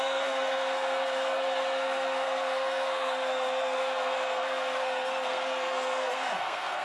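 A male football commentator's goal cry, a single "goool" held on one steady pitch for about seven seconds before it drops away, over a stadium crowd cheering a goal.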